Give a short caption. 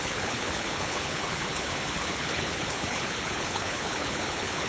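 Steady rain falling on leaves and wet ground: an even hiss with faint ticks of single drops, unchanging throughout.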